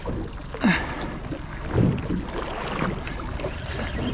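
Steady wind and water noise around a small boat at sea, with a short sharp sound about a second in.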